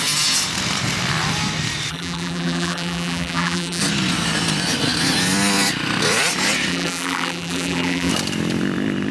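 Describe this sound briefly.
Dirt bike engine revving up and falling off again and again as the bike is ridden hard over jumps and bends. A few sharp knocks are scattered through it.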